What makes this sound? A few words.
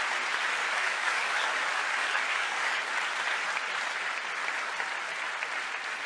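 audience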